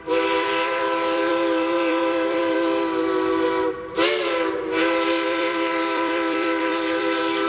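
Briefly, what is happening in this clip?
Steam whistle of Durango & Silverton narrow-gauge 2-8-2 locomotive No. 473, sounding a chord of several notes in long blasts.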